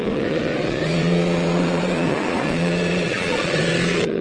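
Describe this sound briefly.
RC scale crawler's electric motor and geartrain whining as it drives, the pitch rising and falling with the throttle.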